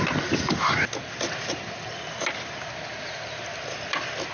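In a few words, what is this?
kitchen utensils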